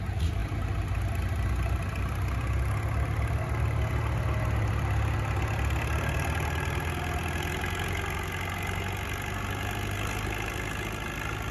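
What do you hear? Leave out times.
Antique farm tractor's engine running hard under load as it drags a weight-transfer sled down a tractor-pulling track.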